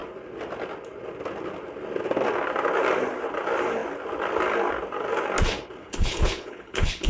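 Two Beyblade Burst tops, Tempest Dragon and Choz Achilles, spinning in a plastic stadium with a steady scraping whir. From about five and a half seconds in they clash again and again in sharp clacks, six in the last two and a half seconds.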